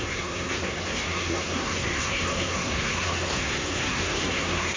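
Meat cooking in a steel pot on a gas burner, a steady hiss with small pops. Near the end, cauliflower florets are tipped in from a plate with a short loud clatter.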